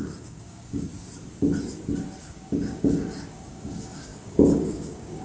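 Marker pen writing on a whiteboard: about ten short, faint strokes.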